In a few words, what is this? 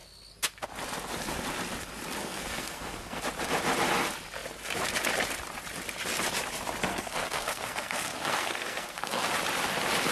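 chopping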